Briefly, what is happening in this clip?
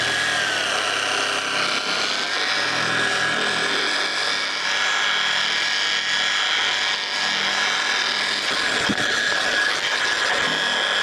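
Draper Storm Force dual action polisher running with a steady high whine as it works a finishing polish into car paintwork.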